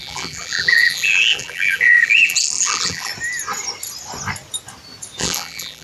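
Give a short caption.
Two dogs play-fighting, making intermittent dog vocalizations in several bursts.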